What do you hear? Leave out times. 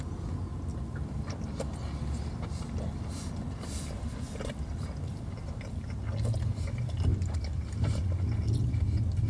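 A man biting into and chewing a spicy deluxe chicken sandwich, with small wet mouth clicks over a steady low hum.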